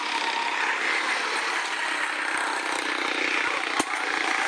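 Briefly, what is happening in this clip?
Quarter midget race cars' small single-cylinder engines buzzing steadily as they lap a short oval track.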